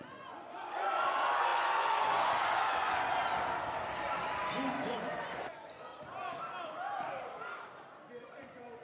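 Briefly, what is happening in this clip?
Basketball game in a gym: a ball bouncing on the hardwood court amid players' voices.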